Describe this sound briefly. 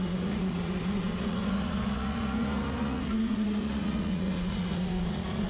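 2002 Suzuki GSX-R1000 K2's inline-four engine running under way.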